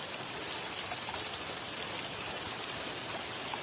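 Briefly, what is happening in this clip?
Steady rush of a large river with a steady high-pitched drone above it. Over it come wet squelching, dribbling and a few small splashes and knocks as grated coconut and torch-ginger fruit are squeezed by hand into coconut milk in a plastic bowl and the liquid is poured into a pan.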